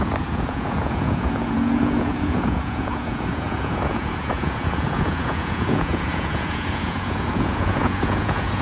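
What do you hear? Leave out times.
Wind rushing over the microphone of a moving motorcycle, over the steady noise of road traffic.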